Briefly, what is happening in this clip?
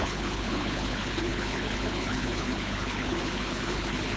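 Steady splashing and trickling of aquarium water, typical of a filter return or airstone, over a steady low pump hum.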